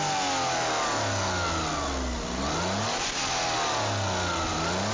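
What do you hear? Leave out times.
Turbocharged kei-car engine in a classic Mini, newly wired and just started, idling steadily.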